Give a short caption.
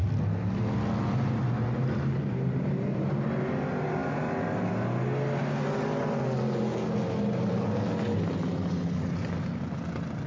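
Several dirt-track race car engines running around the oval, their pitch rising as the cars accelerate and falling as they lift off.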